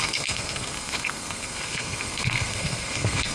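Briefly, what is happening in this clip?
Footsteps of hikers scrambling over rock: boots scuffing and knocking on stone and loose grit, irregular clicks and crunches with a few sharper knocks.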